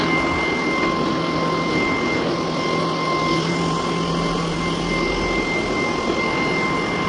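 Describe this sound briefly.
Cordless stick vacuum cleaner running steadily on a hard floor: an even rushing of air with a constant high whine.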